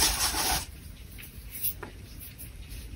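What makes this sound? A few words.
board sliding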